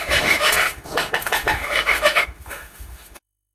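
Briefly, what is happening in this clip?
Metal spoon scraping and clicking against a wok as sugar melts into caramel, with sizzling.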